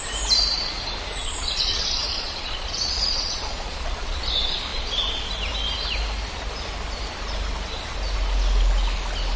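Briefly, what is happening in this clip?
An aviary of canaries and Lady Gouldian finches chirping and calling in many short, high-pitched notes, scattered all through, over a steady low rumble.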